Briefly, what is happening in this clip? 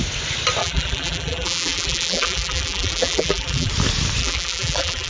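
Chopped onions and green chillies sizzling in a large aluminium pot, with a perforated metal ladle scraping and clicking against the pot as they are stirred.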